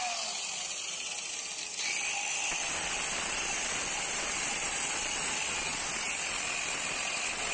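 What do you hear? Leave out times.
Large corded angle grinder with an abrasive cut-off disc cutting into a steel truck suspension part: a steady, loud grinding with a strong high hiss.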